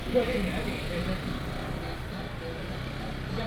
Pinghe St., Xihu Township - The sound of the vendor
in the market, The sound of the vendor, Traffic sound, sound of the birds